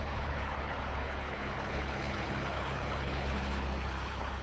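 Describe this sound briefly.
Engine of a classic open roadster race car driving past under steady throttle, a continuous low drone.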